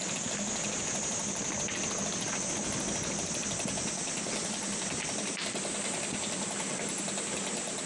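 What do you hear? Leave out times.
Summer cicadas droning steadily in a forest.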